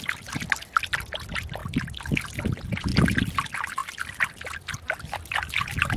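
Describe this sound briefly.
Bare hands scooping and squelching wet mud in a shallow waterlogged hole, with water trickling and splashing.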